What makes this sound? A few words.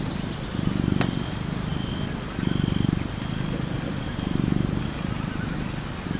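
cat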